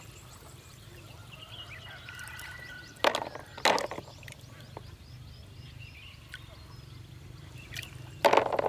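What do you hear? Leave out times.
Water sloshing and splashing as a person wades through a flooded field hand-picking snails, with sharp clattering knocks as the snails are dropped into a plastic basin.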